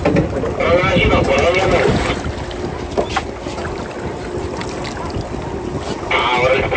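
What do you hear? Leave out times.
A boat idling with a steady low tone, water noise and wind on the microphone, while a hooked fish is brought to the rail.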